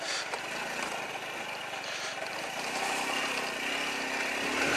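Honda C90 Cub's small single-cylinder four-stroke engine running steadily as the bike is ridden along a rough dirt track, getting a little louder toward the end.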